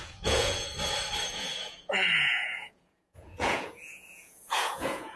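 A heavy set on a seated leg curl machine: thuds and clunks from the machine, mixed with forced, strained breaths and a short grunt from the lifter about halfway through.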